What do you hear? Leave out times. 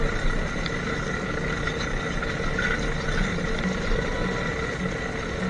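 A steady motor hum with several held tones, running evenly throughout.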